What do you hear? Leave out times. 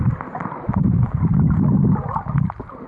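Underwater sound, muffled and cut off above the midrange.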